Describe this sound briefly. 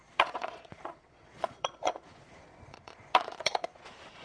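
Small bowls and ramekins being picked up and set down on a countertop: a scattered series of clinks and knocks, a few briefly ringing.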